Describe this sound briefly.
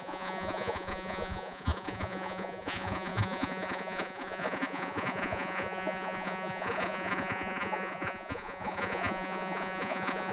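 Muddy floodwater of a swollen river rushing past with a steady, unbroken noise.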